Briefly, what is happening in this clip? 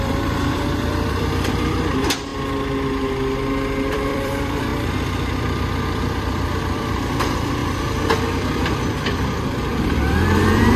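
Garbage truck's diesel engine running steadily close by.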